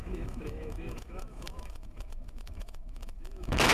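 A single loud bang near the end as an object strikes the car's windshield and cracks the glass. Underneath, steady road and engine noise inside the moving car.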